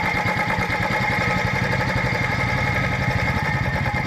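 Royal Enfield Electra's single-cylinder engine running at low road speed, a loud, steady, even beat.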